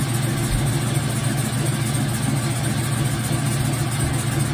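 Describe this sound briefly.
Whirlpool washing machine running: a steady low motor hum with a hiss over it.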